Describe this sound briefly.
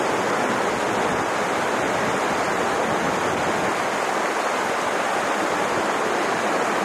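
Mountain stream rushing over rocks in small cascades: a steady, even rush of flowing water.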